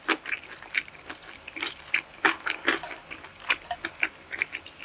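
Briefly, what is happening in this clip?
Close-miked eating of fried rice and stir-fried chicken and vegetables: a steady run of small, wet mouth clicks from chewing.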